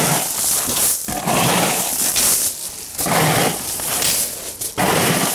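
A plastic bucket scraped and scooped through beach shingle, pebbles rattling and crunching into it in repeated scoops about a second apart, to fill it with stones that weigh down a beach shelter.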